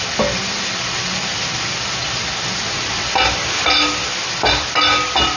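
Diced pancetta frying in a pan with a steady sizzle. From about three seconds in, a wooden spoon stirs it, knocking and scraping against the pan about five times in quick succession.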